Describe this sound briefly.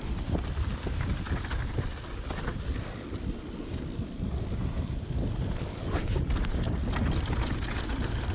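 Wind rushing over an action camera's microphone as a mountain bike descends a dirt and gravel trail at speed, with tyre rumble and frequent short rattles and knocks from the bike over the bumps.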